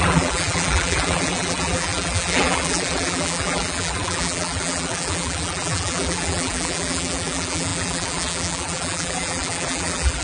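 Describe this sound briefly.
Tropical cyclone wind and heavy rain making a steady hiss, with several short low thumps of gusts hitting the microphone.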